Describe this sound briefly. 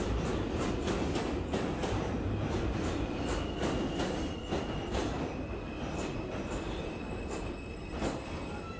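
New York City subway train running into the station and slowing: a heavy rumble with the rhythmic clack of wheels over rail joints that spaces out as it slows.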